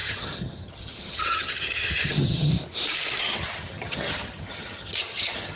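Clear packing tape pulled off a handheld tape gun dispenser in three rasping pulls of about a second or less each, as it is wrapped around a cardboard box. Near the end there are two sharp clicks.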